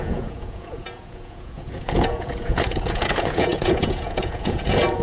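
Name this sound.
rattle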